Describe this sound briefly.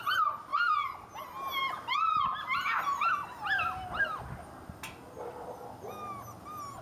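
A litter of six-week-old puppies whining and yelping together in many short, high, overlapping cries.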